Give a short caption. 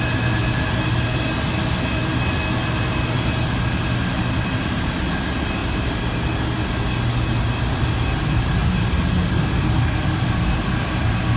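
Cooling fans of rack-mounted servers and network equipment running.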